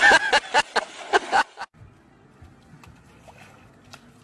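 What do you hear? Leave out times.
Water splashing.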